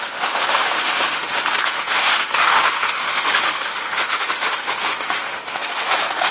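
Aluminum foil crinkling and crackling as it is pressed and crimped tightly over the rim of a disposable aluminum pan, a dense run of small crackles.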